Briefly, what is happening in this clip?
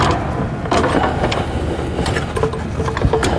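Light, irregular clicks and taps of hands working in an engine bay: the PCM's mounting bolts, with washers, being started and threaded in finger tight.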